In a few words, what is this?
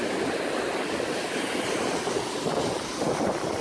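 ocean surf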